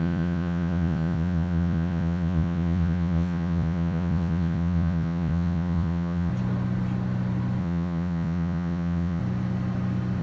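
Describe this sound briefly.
Steady low mechanical hum of machinery serving a parked airliner at the gate, two strong low tones holding one pitch without a break.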